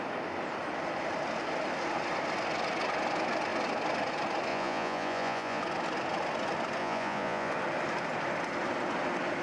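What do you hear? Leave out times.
British Rail class 37 diesel locomotives passing under power, their English Electric V12 engines running with a steady, loud sound mixed with the noise of wheels on the track.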